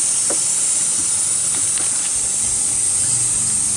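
Compressed air hissing steadily from a leak in a Volvo 780 heavy-duty truck's air brake lines in the engine bay. The system is pressurized with the engine off, and the leak is in the trailer air-supply circuit.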